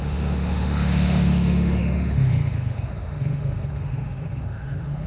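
Street traffic: a car's engine grows louder as it passes close by, then eases off. A short car horn toot sounds near the end.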